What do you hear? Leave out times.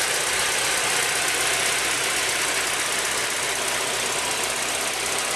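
Alfa Romeo 147's 2.0-litre 16-valve Twin Spark four-cylinder engine idling steadily. It is heard first from inside the car.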